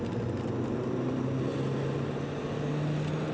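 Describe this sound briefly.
Holset-turbocharged Volvo S40 T4 four-cylinder engine heard from inside the cabin under hard driving, its pitch climbing and dropping several times as the driver accelerates, shifts and lifts for corners, over steady road and tyre noise.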